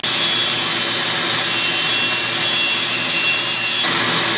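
Rotary-tool burr grinding inside a chainsaw cylinder's transfer port, a steady high whine with rasping, which stops about four seconds in. Under it runs the steady drone of a shop vacuum.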